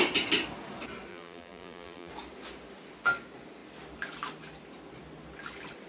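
Steel ladle clinking against a steel pan and plates as dal is ladled onto rice, with wet pouring and dripping. There are a few sharp clinks: a quick cluster at the start, then single or paired ones spread through the rest, one with a short metallic ring.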